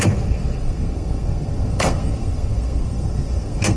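Three sharp, single clicks or knocks, evenly spaced almost two seconds apart, over a low steady hum.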